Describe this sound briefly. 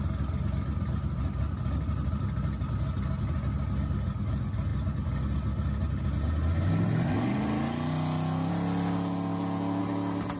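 Turbocharged LS V8 in a Chevy Colorado drag truck running loud at high revs.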